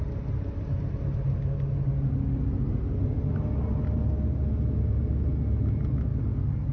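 Self-propelled forage harvester running under load while chopping corn for silage: a steady low drone, which goes deeper for a few seconds around the middle.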